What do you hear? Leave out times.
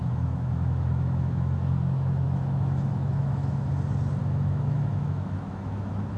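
Road traffic.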